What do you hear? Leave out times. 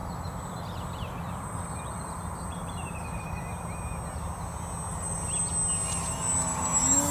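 Electric RC model plane (Durafly EFXtra) flying overhead: a thin, high, steady motor whine over a low background rumble.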